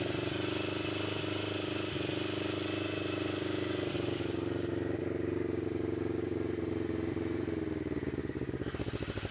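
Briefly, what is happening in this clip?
Yamaha XS500 parallel-twin motorcycle engine running.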